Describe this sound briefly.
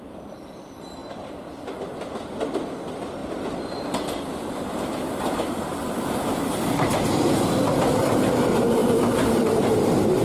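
Tobu commuter electric train running into the station past the camera.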